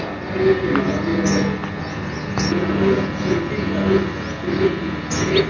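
Bird-like high chirps mixed with soft, repeated cooing calls, over a faint steady low hum.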